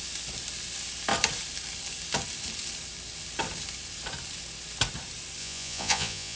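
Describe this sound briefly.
Chopped lobster, yellow bell peppers and scallions sizzling as they sauté in a frying pan, with scattered taps from the tongs stirring them.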